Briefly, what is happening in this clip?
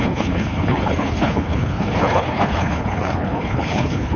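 Pakistan Railways passenger coach running steadily at speed, heard from its open doorway: a loud, continuous rumble and rattle of wheels on the track.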